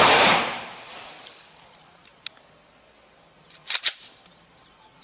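A single gunshot from a Taurus 24/7 pistol just after the start, with the report echoing away over about a second. It goes off with the safety engaged, only from being shaken: an unintended discharge, the sign of a defective safety and firing mechanism. About three and a half seconds in comes a short pair of sharp clicks.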